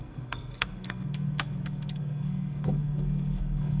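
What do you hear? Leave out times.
Small metal clicks and taps of hand tools working the chain-brake band and spring on a Stihl MS 270 chainsaw, over a steady low hum.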